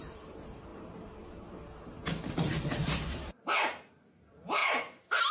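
A dog barking three times, short high barks about a second apart, the last one the loudest.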